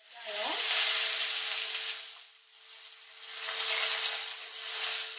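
Chopped onions sizzling as they hit hot oil with whole spices in a kadai. The hiss swells about half a second in, dies down around the middle, and swells again, with a faint steady tone underneath.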